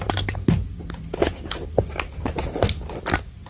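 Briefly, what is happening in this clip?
LEGO set packaging being torn open and handled: dense crinkling and tearing with many small clicks.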